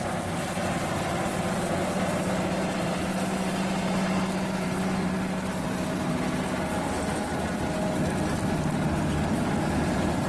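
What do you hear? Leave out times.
International 5288 tractor's six-cylinder diesel running steadily under load while pulling a Vermeer 605M round baler through cornstalks, mixed with the baler's machinery noise.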